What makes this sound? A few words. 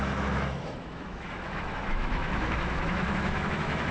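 truck engine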